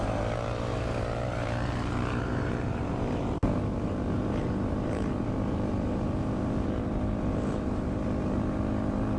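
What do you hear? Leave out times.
Honda Grom's 125 cc single-cylinder engine running steadily at cruising speed through a Yoshimura exhaust, with wind rush on the helmet microphone.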